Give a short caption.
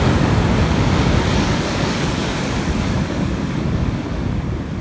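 Ocean surf breaking on a sandy beach: a wave crashes and washes up the shore.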